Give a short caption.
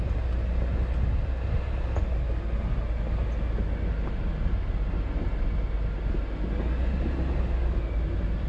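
Jeep Wrangler JL driving slowly along a dirt and rock off-road trail.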